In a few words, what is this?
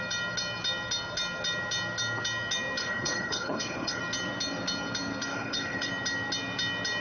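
crossing bell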